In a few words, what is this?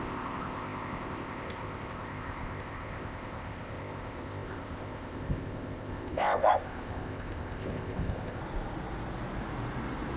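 dog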